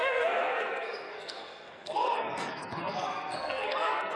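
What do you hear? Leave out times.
Indoor men's volleyball rally sounds echoing in a large gym: the ball being struck on serves, sets and spikes and landing on the hardwood court, amid players' shouts and spectators' voices.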